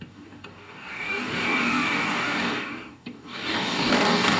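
Scratch-built RC bulldozer's two electric drive motors running its tracks in opposite directions to turn, a whirring, grinding run of motors, gears and tracks. It swells up and dies away twice, with a short break about three seconds in.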